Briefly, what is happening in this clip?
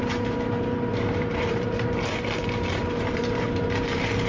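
A steady hum with two constant tones and a few light taps.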